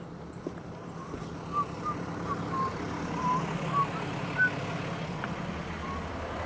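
A truck engine idling steadily in the background, with a few short high chirps over it about two to five seconds in.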